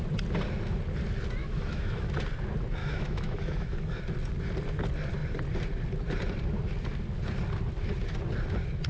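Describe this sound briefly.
A cyclocross bike ridden hard over rough ground. Wind rushes steadily on the microphone over a constant low rumble, with many small knocks and rattles from the bike.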